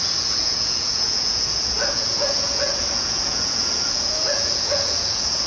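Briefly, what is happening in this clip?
Steady high-pitched chorus of insects chirring without a break, with brief fainter calls now and then.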